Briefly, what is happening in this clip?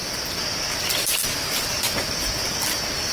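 Steady, high-pitched insect drone, with scattered sharp clicks and knocks over it.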